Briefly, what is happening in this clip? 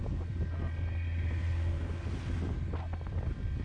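A small open fishing boat's outboard motor running steadily under way, with wind buffeting the microphone and water splashing against the hull now and then.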